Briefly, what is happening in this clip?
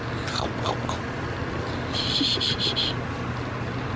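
A cat mouthing and rubbing against a catnip fish toy.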